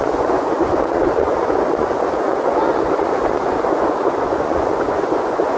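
Steady rushing wind, with gusts buffeting the microphone as an uneven low rumble.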